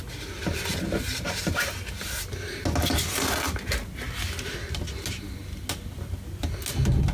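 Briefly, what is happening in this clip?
A thin plastic stencil transfer sheet crinkling and rustling as it is handled and positioned over a glass pane. There are irregular crackles.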